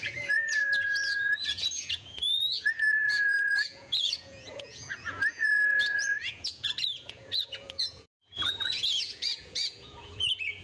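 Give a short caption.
Oriental magpie-robin (kacer) singing loudly.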